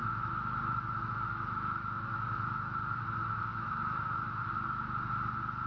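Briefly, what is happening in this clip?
Dense chorus of Brood XIII 17-year periodical cicadas: a steady, unbroken high-pitched drone, with a low hum underneath.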